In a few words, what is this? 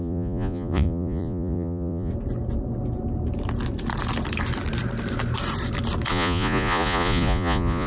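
card pack wrapper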